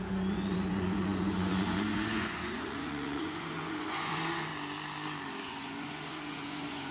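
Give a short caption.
John Deere pulling tractor's engine running hard at full throttle while it pulls the sled down the track. The note holds steady.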